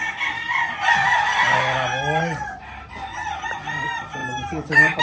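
Gamecock roosters crowing, several long crows overlapping one another, with some clucking.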